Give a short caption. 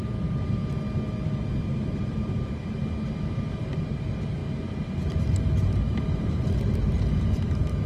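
Jet airliner cabin noise on final approach: the engines' steady drone with a faint whine that slowly sinks in pitch.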